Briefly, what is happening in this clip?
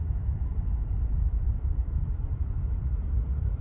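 Steady low rumble on the open deck of a moving car ferry, without a break or any sudden event.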